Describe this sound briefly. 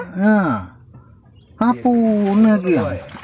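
A man's voice in drawn-out, wordless exclamations, with a steady high insect buzz heard faintly in a short pause between them.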